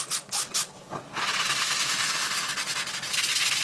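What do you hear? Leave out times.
A brass wire brush scrubbing rust off a small steel ball bearing.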